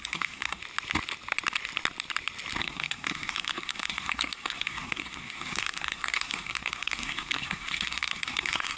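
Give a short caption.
Heavy rain: a steady hiss of rainfall with dense, irregular taps of raindrops striking the camera close to the microphone.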